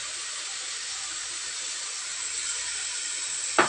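Tofu and beech mushrooms sizzling steadily in a hot frying pan, a constant hiss. A sharp knock comes near the end, the loudest sound here.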